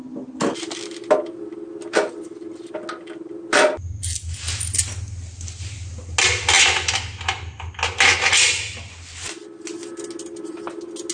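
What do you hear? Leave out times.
Metal parts and hand tools clinking, knocking and rattling during assembly work, in many short irregular clicks.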